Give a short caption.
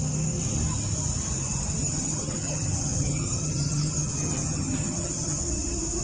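Birds chirping in quick, repeated downward-sliding notes.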